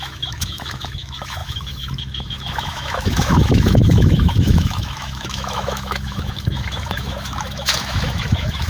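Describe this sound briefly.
Shallow paddy water splashing and trickling as a bamboo fish trap is handled and lifted out of it.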